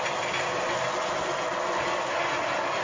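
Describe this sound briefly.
Electric Eel Model C drain machine running steadily.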